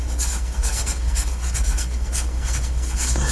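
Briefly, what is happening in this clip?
Pencil writing on notebook paper: a continuous run of short scratchy strokes as words are written out.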